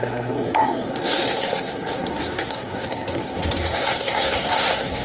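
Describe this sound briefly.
Plastic packet crinkling and rustling as it is handled and its twisted neck pulled open.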